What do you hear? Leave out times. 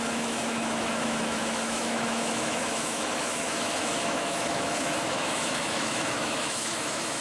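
Claas Jaguar 870 self-propelled forage harvester running under load as it chops maize, a steady engine drone over the hiss of the crop going through.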